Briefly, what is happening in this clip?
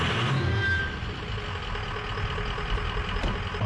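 Truck engine running steadily under a constant drone.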